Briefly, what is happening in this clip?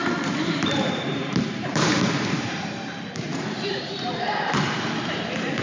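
Basketballs bouncing on a hardwood gym floor, several sharp bounces standing out, amid echoing voices and chatter in a large gym.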